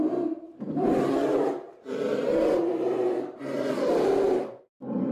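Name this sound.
polar bear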